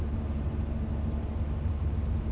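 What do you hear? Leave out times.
Road and engine noise heard inside the cabin of a moving vehicle: a steady low rumble with a constant hum.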